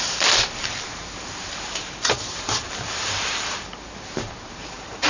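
Quilted fabric rustling and brushing over a table as hands smooth and move it: a few short swishes, the loudest about half a second in and another near the end.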